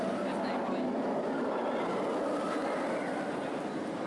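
A Bolliger & Mabillard inverted roller coaster train running along its steel track with riders aboard, a steady, loud noise from the wheels on the rails.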